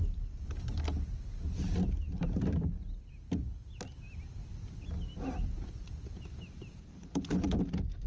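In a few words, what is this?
fish handling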